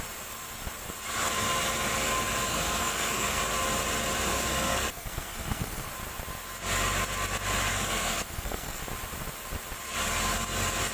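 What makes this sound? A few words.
band saw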